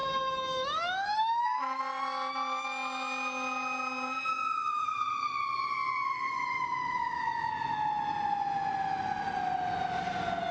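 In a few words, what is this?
fire siren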